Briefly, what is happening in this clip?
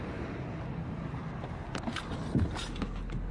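Someone climbing into a pickup truck's cab: scattered clicks and rustling.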